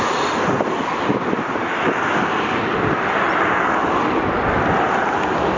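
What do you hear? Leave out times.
Street traffic: cars, minibuses and auto-rickshaws passing with steady engine and tyre noise, and occasional horn toots.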